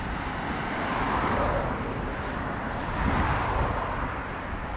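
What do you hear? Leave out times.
Road traffic on a busy city avenue: cars passing one after another, each one's tyre and engine noise swelling and fading.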